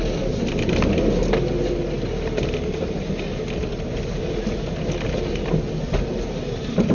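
Suzuki Samurai's engine running at low revs as the 4x4 rolls down a rough dirt track, with scattered knocks and rattles from the body and suspension over the ruts; a cluster of knocks comes near the end.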